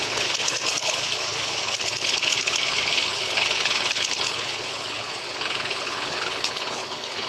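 Diesel engine of a heavy-haul transporter running as it slowly moves a long multi-axle low-bed trailer, with a steady low hum, a high hiss and bursts of clattering.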